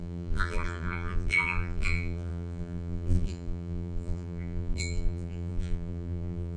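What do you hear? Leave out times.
Paintbrush rinsed in a glass water jar: a few quick splashy clinks and swishes.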